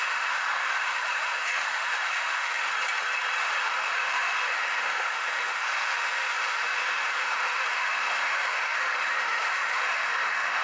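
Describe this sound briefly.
Sound decoder in an H0 model of the VT 98 Uerdingen railbus playing its simulated diesel engine at idle through the model's small speaker. The sound is thin, with no bass.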